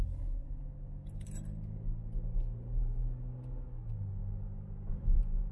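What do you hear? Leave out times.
Car engine and road rumble heard from inside the cabin as the car pulls away and speeds up. The engine note climbs.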